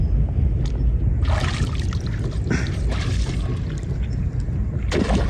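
Water splashing as a hooked fish thrashes at the surface close in, in three bursts: about one and a half seconds in, around three seconds, and again near the end.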